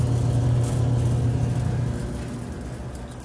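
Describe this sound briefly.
Clothes dryer running.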